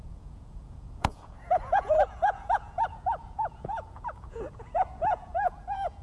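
A prank exploding golf ball struck by a club bursts with a single sharp crack about one and a half seconds in. Loud laughter follows in quick rhythmic bursts until the end.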